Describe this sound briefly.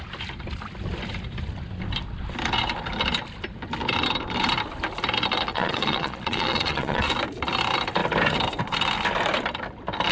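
Anchor chain rattling over a boat's bow roller as the anchor is hauled up by hand.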